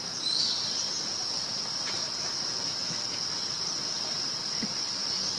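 Steady, faint, high-pitched drone of insects, with a brief faint squeak just under half a second in and a few soft clicks later.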